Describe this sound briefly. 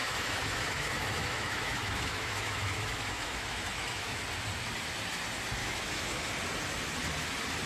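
Lionel O-27 toy trains running on three-rail track.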